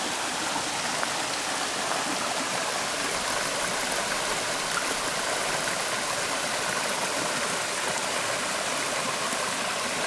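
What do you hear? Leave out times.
Shallow mountain stream rushing and splashing over rocks and small cascades.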